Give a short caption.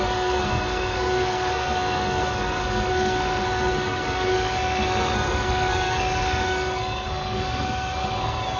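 Philips electric hand mixer running at a steady pitch, its beaters whisking eggs to a froth in a stainless steel bowl.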